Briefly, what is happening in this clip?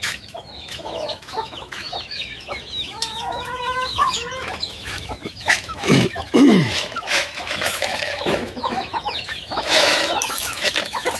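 Chickens clucking, with chicks peeping throughout.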